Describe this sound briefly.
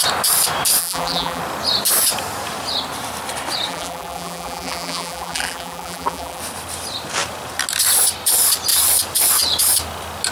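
Aerosol spray-paint can giving short spurts of spray, each a quick hiss, through a cardboard stencil.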